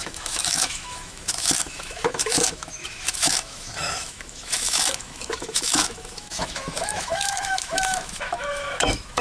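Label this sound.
cleaver chopping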